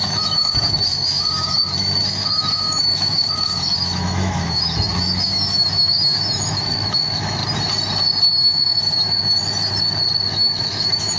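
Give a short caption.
Tracked bulldozer's engine running, with a steady high-pitched squeal over it the whole time.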